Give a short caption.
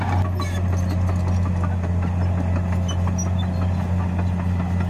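Crawler bulldozer's diesel engine running with a steady low drone as it works the dirt.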